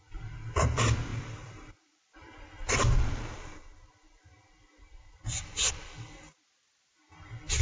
Writing Checkmarks with Different Tools
This is a variety of written checkmarks using a few different tools - a pen, pencil, marker, and stylus. Recorded with a Blue Yeti USB mic.
If you find the sound useful for your project, I would love to see what you made! Thanks!
writing, pen, draw, marker, pencil, checklist, stylus, write, drawing, paper, checkbox, swipe, check